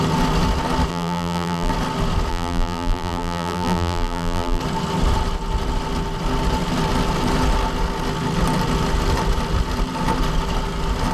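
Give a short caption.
Vertical milling machine running.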